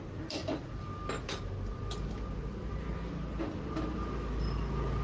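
Gas stove burner being lit: several sharp clicks in the first second and a half, then the flame's steady low rush, growing louder.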